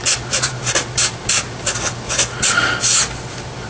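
Sharpie marker writing on paper, a faint string of short scratchy strokes.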